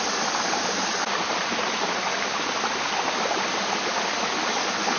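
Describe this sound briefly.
A river rushing steadily.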